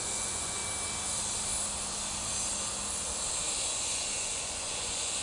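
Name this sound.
jet engine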